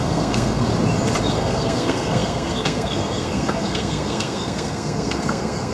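A small bird chirping in quick short notes for a few seconds, over a steady outdoor background hum, with a few faint clicks.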